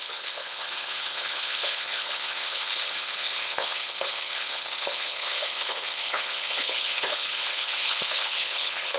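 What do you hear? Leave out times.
A few clicks of a utensil in a frying pan.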